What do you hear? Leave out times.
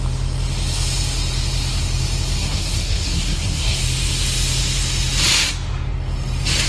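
BNSF EMD diesel locomotives idling with a deep, steady engine sound. Hissing air sounds over it.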